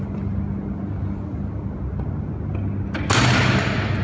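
A barbell loaded with over 200 kg of rubber bumper plates crashes to the gym floor once, a little over three seconds in, when the paracord holding it snaps under the load; a low steady hum runs underneath.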